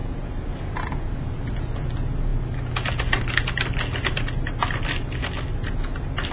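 Typing on a computer keyboard: a few scattered key clicks, then a quick run of keystrokes from about two and a half seconds in, over a steady low hum.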